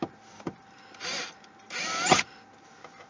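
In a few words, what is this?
cordless drill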